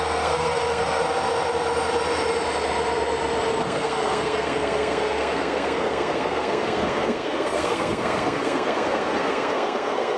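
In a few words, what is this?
train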